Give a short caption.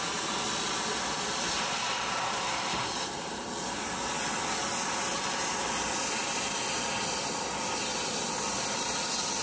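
Steady jet-turbine whine and rush of air on an airport apron: a loud roar with a few faint high tones held over it.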